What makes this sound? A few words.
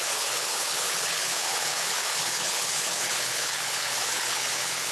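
reciprocating saw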